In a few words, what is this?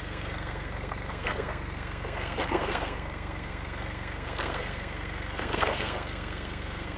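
fish splash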